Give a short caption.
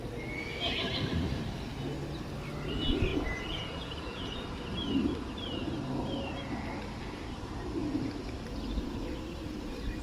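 A horse whinnying faintly.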